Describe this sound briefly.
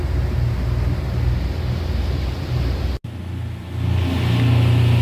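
Boat engine running steadily underway, a low drone.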